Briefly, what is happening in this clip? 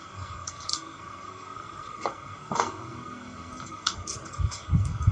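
Small screwdriver clicking and scraping as screws are driven into a hair clipper's plastic housing.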